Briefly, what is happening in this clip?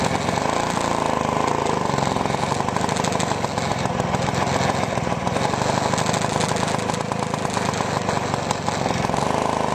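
1954 BSA D1 Bantam's 125 cc single-cylinder two-stroke engine running steadily with a fast, buzzy firing beat.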